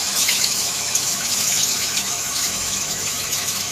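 Water running steadily from a hose, an even hiss with no breaks.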